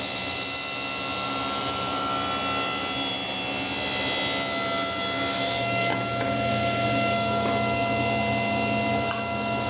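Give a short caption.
Table saw running with a dust collector humming underneath, the blade ripping an oak board.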